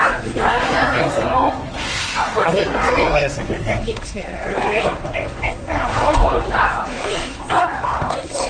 On the streets of hamlet, Dialogue between people who live in a small village, Traffic Sound, Zoom H6
3 January 2014, 14:30